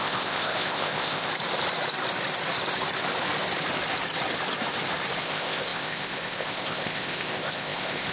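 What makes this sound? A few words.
pond water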